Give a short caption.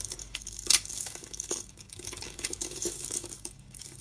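A snap-off utility knife blade shaving and slicing dry bar soap, in crisp crackling, scraping strokes with many sharp clicks.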